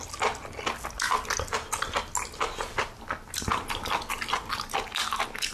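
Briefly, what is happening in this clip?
Close-up eating sounds of a mouthful of mala tang being chewed: a steady run of wet clicks, smacks and crunches.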